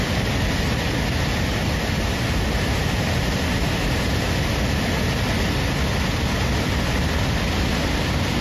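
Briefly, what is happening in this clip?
Tahquamenon Upper Falls pouring over its brink, heard close up: a steady, unbroken rush of falling water that does not change.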